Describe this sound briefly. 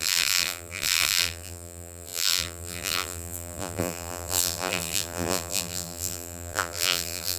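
Plastic clicks and rattles from handling a toy foam-dart revolver.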